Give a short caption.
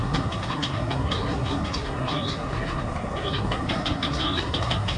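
Grey heron chicks in the nest giving their rapid ticking begging calls, a fast, even clatter of ticks kept up throughout, with short falling chirps laid over it and two longer falling calls.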